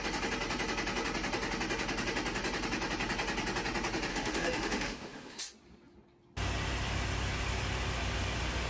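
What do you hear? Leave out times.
Mercury marine inboard engine cranked over by its starter with the throttle held open for a compression test.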